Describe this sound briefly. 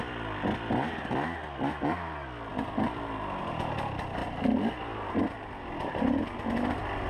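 KTM 125 EXC two-stroke enduro bike engine revved in quick repeated bursts, its pitch rising and falling again and again as the bike picks its way over rough woodland ground.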